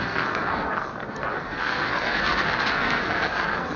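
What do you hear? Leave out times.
Rushing airflow over the onboard camera of a radio-controlled glider in flight, with no motor running, swelling and easing as the plane swoops and turns.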